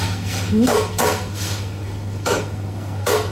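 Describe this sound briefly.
A few light knocks and taps as a slice of bread is set into a Philips air fryer basket and an egg is held over it, four short sharp taps spread through, over a steady low hum.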